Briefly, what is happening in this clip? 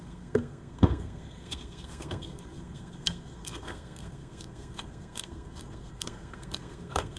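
Plastic quart bottles of automatic transmission fluid handled on a workbench: a few sharp knocks as bottles are set down.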